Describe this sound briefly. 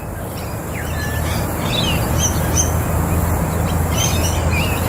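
Background birdsong.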